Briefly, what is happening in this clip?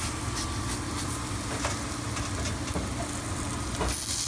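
Biscuit dough frying in shallow hot oil in a cast iron skillet: a steady, quiet sizzle with a few light clicks.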